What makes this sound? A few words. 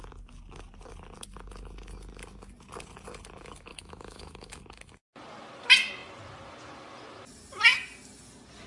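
cat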